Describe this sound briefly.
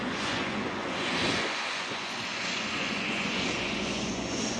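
Bombardier Dash 8-300 (Q300) twin turboprop taking off, its engines and propellers running with a steady broad roar.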